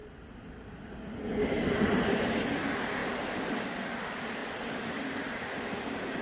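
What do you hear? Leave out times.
An electric locomotive-hauled PKP Intercity passenger train approaches, growing steadily louder.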